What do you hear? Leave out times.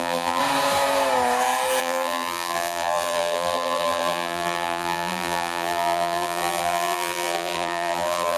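BMW Z3 drift car's engine held high in the revs, its pitch wavering up and down as it spins donuts, with the rear tyres squealing and spinning in a burnout.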